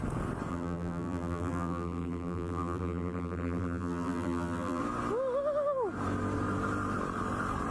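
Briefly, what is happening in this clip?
Yamaha single-cylinder four-stroke dirt bike engine running under way, heard from the rider's own bike with wind noise over the microphone.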